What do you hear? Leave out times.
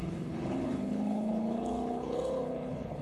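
Several performance car engines revving and accelerating away one after another, each engine note climbing in pitch as the car speeds up, with a few abrupt breaks between the cars.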